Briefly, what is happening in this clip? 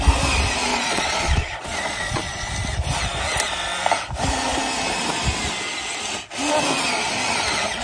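Huina RC excavator's small electric motors and plastic-and-metal gearboxes whining as the boom, arm, bucket and turret move, the pitch gliding up and down and cutting in and out as each control is worked.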